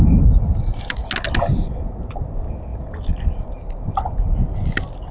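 Kayak paddle blades dipping into the water and splashing with the strokes, with a cluster of splashes and drips about a second in and another near the end, over a low rumble.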